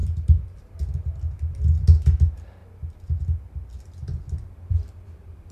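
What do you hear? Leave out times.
Typing on a computer keyboard: quick bursts of keystrokes, each a sharp click with a dull thump.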